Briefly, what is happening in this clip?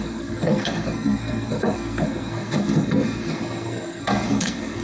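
Irregular light clicks and knocks of objects being handled close to the microphone.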